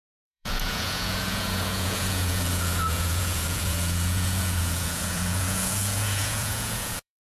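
Garbage truck's engine running as the truck drives through an intersection: a steady low drone that cuts off suddenly near the end.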